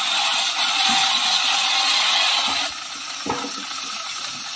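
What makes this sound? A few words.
log saw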